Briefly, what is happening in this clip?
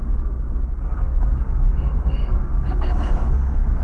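Steady low rumble of a car's engine and tyres heard from inside the cabin while driving, with voices talking over it at intervals.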